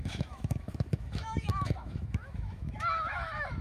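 Children's voices shouting and calling out over irregular thuds of feet running on a grass pitch, with a louder burst of shouting about three seconds in.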